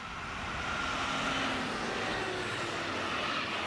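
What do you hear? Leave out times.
Yellow track tamping machine passing close by on the rails.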